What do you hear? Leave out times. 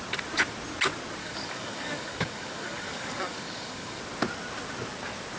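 Hands-on work on a wooden solar panel rack.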